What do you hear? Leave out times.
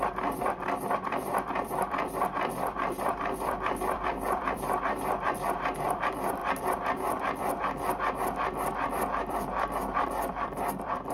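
Plastic Spirograph gear rolling around the inside of a toothed plastic ring, its teeth clicking against the ring as a pen in one of its holes scratches on paper, in a steady, rapid rhythm.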